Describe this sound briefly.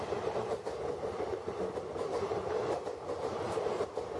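Indian Railways express passenger coaches passing at speed close by: a steady rushing rumble with the clickety-clack of wheels over rail joints.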